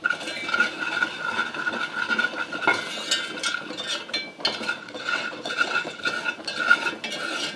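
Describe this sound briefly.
Spoon stirring dry, crystallized sugar in a pot over the flame, with continuous irregular scraping and clinking against the pot. This is the stage of caramel-making where the water has boiled off and the sugar has set dry before it melts again.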